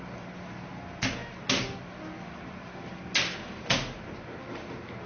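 Raw biscuit-dough rounds being set down by hand onto a parchment-lined baking sheet: four short, sharp pats that come in two pairs, with a light rustle of the paper.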